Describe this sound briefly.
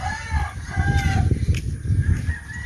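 A rooster crowing.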